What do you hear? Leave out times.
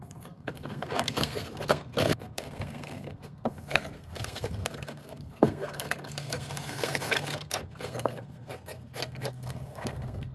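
Peel-and-stick wallpaper being laid into a wooden drawer: the paper and its backing crinkle and rustle as the backing is peeled away, and a hand rubs and smooths the paper flat, in irregular stretches of rustling and scraping.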